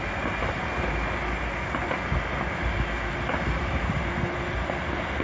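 Distant fireworks: scattered sharp bangs and crackles, with a quick cluster of several near the end, over a steady low rumble.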